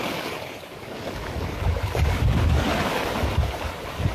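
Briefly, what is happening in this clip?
Small waves of the flooded Ganga washing and lapping against the muddy riverbank in uneven surges.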